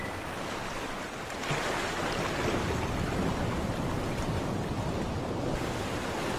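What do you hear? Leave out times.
Ocean surf washing ashore: a steady rushing of waves that swells and eases.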